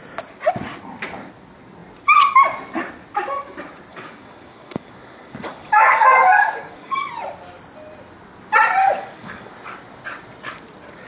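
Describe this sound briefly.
A dog barking and yelping in short bursts.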